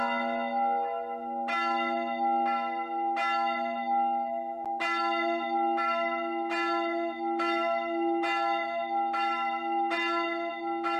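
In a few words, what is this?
church bells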